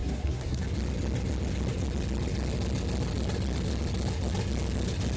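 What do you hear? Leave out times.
1968 Chevy C10 pickup's engine idling steadily, heard through its exhaust with ceramic-coated headers.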